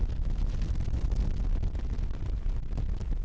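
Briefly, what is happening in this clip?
UH-60 Black Hawk helicopter in flight, heard from inside the cabin: a loud, steady noise from the rotors and twin turboshaft engines, with wind buffeting the microphone at the open gunner's window.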